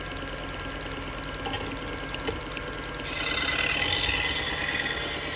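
AMK-75 belt sharpener, driven by a sewing-machine-type motor, running a felt belt; about three seconds in, a knife edge is laid on the belt and a hiss joins the motor's hum. This is the felt-belt deburring step, stripping the last thin burr from the edge.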